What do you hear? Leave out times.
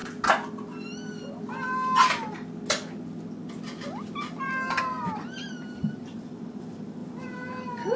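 Several house cats meowing over and over, their rising-and-falling calls often overlapping, as hungry cats begging to be fed. Sharp clicks and knocks come in among the meows, over a steady low hum.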